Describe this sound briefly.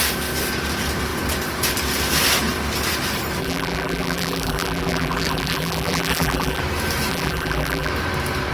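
Scania N270UD Omnicity double-decker bus heard from the upper deck while under way: its diesel engine and the road give a steady low rumble with a faint steady whine. A few short rattles or knocks cut in now and then.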